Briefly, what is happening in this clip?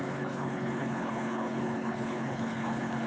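Supercharged 4.6-litre V8 of a 2003–04 SVT Mustang Cobra doing a burnout. The engine revs up and down.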